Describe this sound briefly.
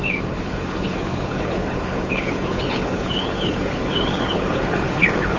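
A steady low hum with hiss.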